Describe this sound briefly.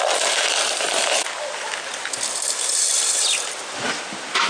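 Dry loose tea rustling and pattering as it is shaken from a paper packet into a porcelain teapot, with a few sharp clicks and knocks as the teapot and the brass samovar's tap are handled.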